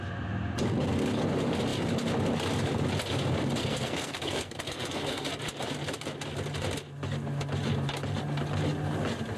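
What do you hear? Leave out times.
Broken pieces of an old VCR tumbling and clattering inside the rotating drum of a Fisher & Paykel washing machine lying on its side, turned slowly by its 42-pole Smart Drive direct-drive motor.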